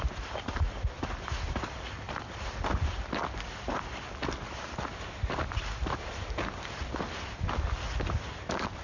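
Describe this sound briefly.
Footsteps on a loose rocky dirt trail.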